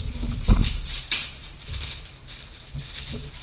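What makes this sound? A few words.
packaging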